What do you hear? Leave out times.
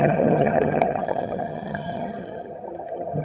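Scuba regulator breathing heard underwater.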